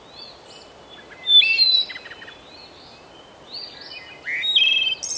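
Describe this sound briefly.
Birds chirping.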